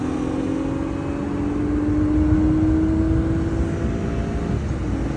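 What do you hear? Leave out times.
Car engines at full throttle in a rolling-start race, heard from inside one of the cars.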